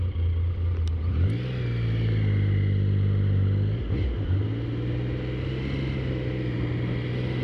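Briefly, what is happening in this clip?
Triumph Sprint ST 955's three-cylinder engine, heard from on the bike.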